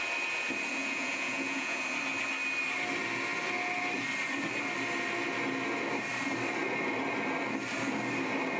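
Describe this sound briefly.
Milling machine spindle running steadily with a high whine while a small drill bit in its chuck cuts starter holes in a metal block.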